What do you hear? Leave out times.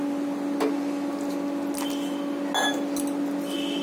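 A spoon clinking and scraping irregularly against a steel plate while dry flour is stirred with a little water into batter, over a steady low hum.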